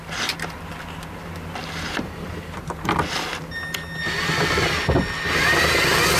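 Milwaukee cordless drill/driver with a socket extension driving a dashboard screw. Its motor whine starts about three and a half seconds in, grows louder and stops abruptly near the end, after a few knocks of handling.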